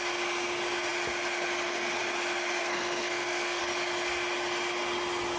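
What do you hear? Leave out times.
Hair dryer blowing at a steady speed, a rush of air with a steady motor hum beneath it, pushing wet acrylic pour paint across small tiles to spread it and open up cells.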